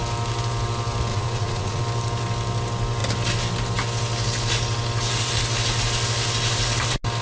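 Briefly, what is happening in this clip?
A metal spatula scrapes and taps around a carbon-steel wok over a steady hum.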